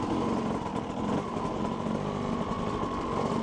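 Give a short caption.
Yamaha YZ250 two-stroke dirt bike engine running at low trail speed, the note rising and falling with the throttle.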